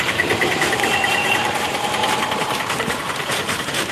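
An engine idling with a fast, even clatter.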